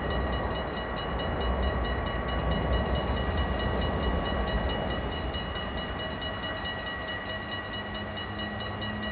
Rivierenbuurt-Zuid, The Hague, The Netherlands - train and bells
train crossing with warning bell. MS recording
Zuid-Holland, Nederland, European Union, February 2013